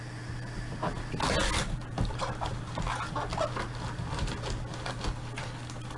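Foil trading-card packs rustling and crinkling as they are handled and drawn out of a cardboard hobby box, with a louder rustle about one and a half seconds in and lighter crackles after it.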